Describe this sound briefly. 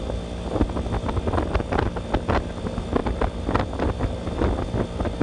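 Kawasaki HD3 125cc two-stroke single-cylinder motorcycle engine running steadily while riding at cruising speed, with heavy wind buffeting on the microphone.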